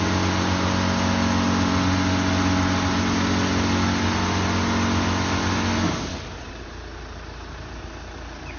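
Touchless car wash machine running its high-pressure pump and spray jets: a loud, steady hiss of water over a steady motor hum. Both cut off suddenly about six seconds in, leaving a much quieter low rumble.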